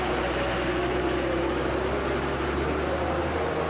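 A motor vehicle engine running steadily with a constant low hum, amid street noise.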